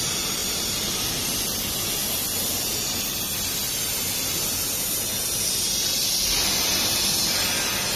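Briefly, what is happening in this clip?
Steady hiss of a 30 kW fiber laser cutting head's gas jet as it cuts through 50 mm carbon steel plate.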